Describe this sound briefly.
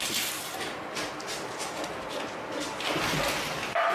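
Scattered clicks, knocks and rustling from kitchen utensils and containers being handled at a counter.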